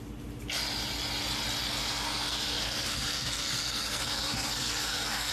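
Aerosol can of shaving cream dispensing foam with a steady hiss that starts about a second in.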